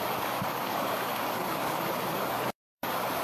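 Fast, shallow hot-spring stream rushing over rocks: a steady rush of water, broken by a sudden gap of silence lasting about a third of a second, a little before the end.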